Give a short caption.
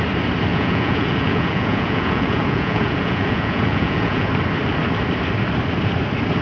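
Steady road noise heard from inside a car cruising on a concrete highway: tyre rumble and wind with engine drone underneath.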